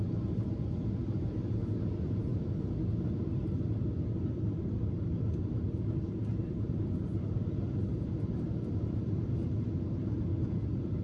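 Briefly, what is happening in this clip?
Steady rumble of a Boeing 777 airliner in flight, its engines and airflow heard from inside the cabin.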